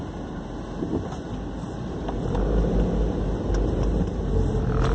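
Inside a moving car: a steady low rumble of engine and road noise, growing louder about halfway through.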